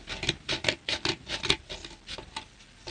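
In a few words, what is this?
scissors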